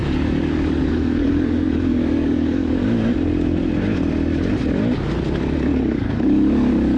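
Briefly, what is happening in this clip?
Dirt bike engine running on a trail ride, its pitch rising and falling continually with the throttle, over a steady rushing noise.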